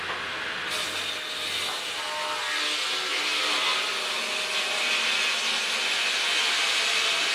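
Large sawmill circular saw blade cutting through a squared log: a dense hiss of the blade in the wood with several steady ringing tones. It comes in about half a second in and grows louder.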